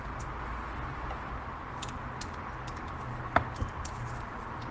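Small clicks and taps of hand tools and engine parts being handled during assembly, with one sharper click a little past halfway and a smaller one just after, over a steady background hiss.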